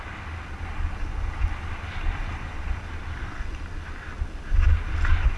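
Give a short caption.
Wind buffeting the action-camera microphone as it rides down a dirt trail, with the hiss and crunch of tyres rolling over dirt and rock.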